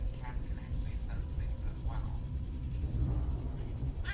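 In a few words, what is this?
cat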